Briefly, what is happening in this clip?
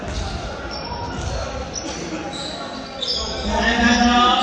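Voices of players and coaches talking and calling out in a large echoing gymnasium, with basketball bounces on the hardwood floor.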